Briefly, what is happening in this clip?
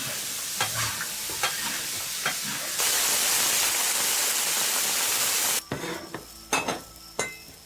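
Frying sizzle and spatula stirring in a large iron wok as chili bean paste fries with meat.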